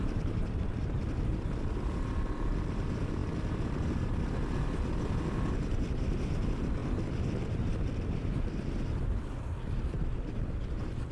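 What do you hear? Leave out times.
Wind rushing over the microphone of a KTM Adventure motorcycle riding at about 70 km/h, with the engine and tyre noise running steadily beneath.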